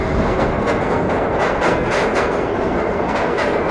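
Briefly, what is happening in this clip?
New York City subway R160B train with Siemens propulsion running on the rails: a steady loud rumble with a run of sharp clicks over rail joints early on.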